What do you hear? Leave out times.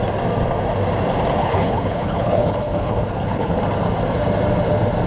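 Shantui crawler bulldozer's diesel engine running steadily as the dozer pushes soil and moves about.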